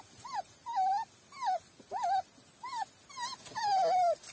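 A young puppy whimpering: a string of about eight short, high whines, the last one longer and falling in pitch.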